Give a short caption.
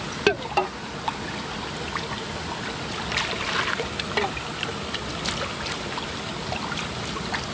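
Waterfall and stream splashing steadily.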